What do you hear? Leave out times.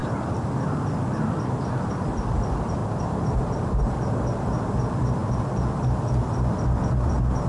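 Insects chirping in woodland, steady repeated high chirps.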